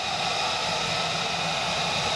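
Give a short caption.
The single Pratt & Whitney F135 turbofan of an F-35A Lightning II running at low taxi power: a loud, steady jet whine with several high, steady tones. The balance of the tones shifts slightly a couple of times.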